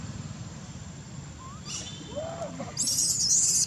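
Baby macaque crying in fright: a few faint squeaks about two seconds in, then a loud, high-pitched squealing cry lasting almost a second near the end.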